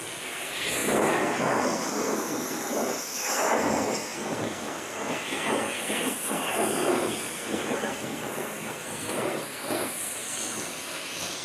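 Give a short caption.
Pressure-washer wand at a self-serve car wash spraying water, the noise rising and falling in uneven surges.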